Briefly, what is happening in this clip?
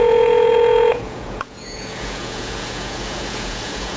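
Telephone ringback tone heard from a cordless phone handset while an outgoing call rings.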